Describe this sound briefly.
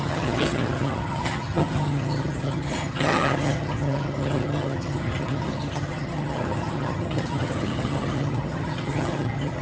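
Cricut Maker 3 cutting machine running a cut in vinyl: a steady low motor hum as the blade carriage travels and the mat feeds back and forth.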